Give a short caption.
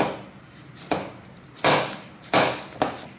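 Open palm slapping a soft ball of bread dough flat in a wooden bowl.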